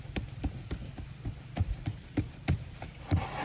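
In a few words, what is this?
knife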